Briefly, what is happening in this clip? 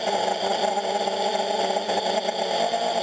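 Quadcopter's electric motors and propellers whirring loudly, heard from on the airframe, the pitch wavering up and down as the throttle changes.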